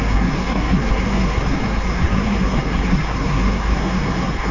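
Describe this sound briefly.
A steady low rumbling drone with several held hum tones above it, unchanging throughout.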